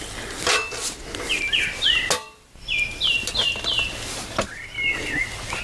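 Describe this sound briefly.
Garden songbirds singing and calling, with series of short repeated chirping notes throughout.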